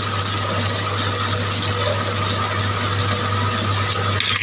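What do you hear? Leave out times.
Steady low hiss of a wok of shrimp masala cooking on a low flame, with a few brief scrapes as a spoon spreads boiled rice over it.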